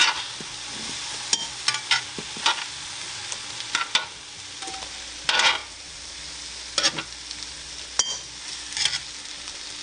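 Oil sizzling steadily in a cast-iron frying pan, with several sharp clinks of metal tongs against the pan and a stainless steel bowl as roasted tomatoes are lifted out.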